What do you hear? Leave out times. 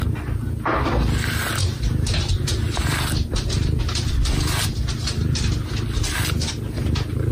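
A black cat purring steadily, with soft scratchy strokes as a brush is drawn over its head and fur.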